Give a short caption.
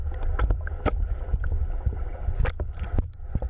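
Sound picked up by a waterproof camera under water in an aquarium tank: a steady hum made of several even tones over a low rumble, typical of the tank's pumps and filtration heard through the water.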